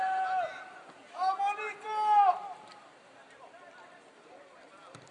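A man's drawn-out shout of "bien", then a second long, wavering shout about a second in, followed by faint open-air background for the rest.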